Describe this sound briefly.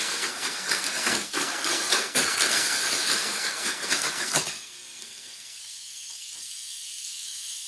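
Two Tamiya Mini 4WD Mach Frame cars racing on a plastic track: a loud, dense whine of small electric motors mixed with a constant clatter and clicking of rollers and wheels against the track walls.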